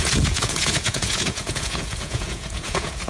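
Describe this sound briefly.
Rhino running on wet ground: heavy, irregular footfalls mixed with rustling of leaves and branches.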